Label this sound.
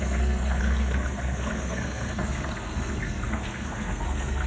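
water pouring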